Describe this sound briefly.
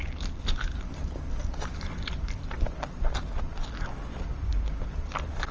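A person chewing and biting food, a continuous run of short crisp clicks and crunches, with a steady low hum underneath.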